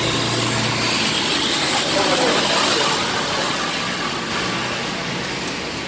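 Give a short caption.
Steady street background.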